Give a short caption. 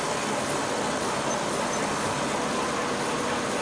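Mercedes-Benz 208 D diesel van running along the road: steady engine and road noise with no change.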